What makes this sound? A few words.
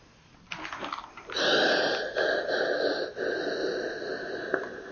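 steam iron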